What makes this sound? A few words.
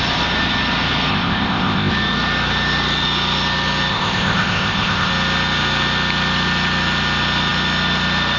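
turboprop engine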